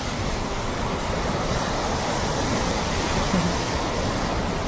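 Steady rushing of sea surf and wind.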